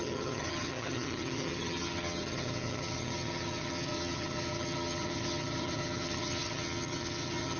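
A steady hum made of several fixed tones, with a constant hiss over it, unchanging throughout.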